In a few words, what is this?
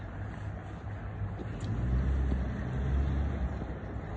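vehicle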